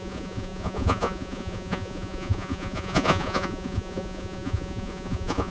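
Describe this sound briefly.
Irregular light clicks and taps.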